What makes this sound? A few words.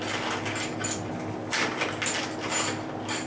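plastic bag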